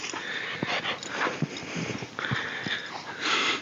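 A dog plunging through deep powder snow: soft, irregular rustling and crunching of snow with scattered small clicks.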